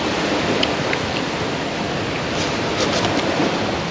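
Steady rushing outdoor noise, with a few faint short ticks.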